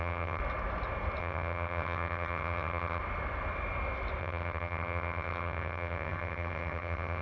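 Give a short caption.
Four JT3D turbofan engines of a Boeing E-8 Joint STARS running while it taxis: a steady jet whine over a low rumble.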